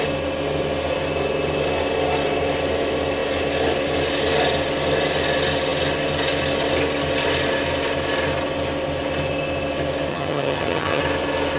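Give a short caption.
Wood lathe running with a steady motor hum while a turning gouge cuts a banksia pod pen blank filled with dyed epoxy, making a rasping, scraping cut that comes and goes.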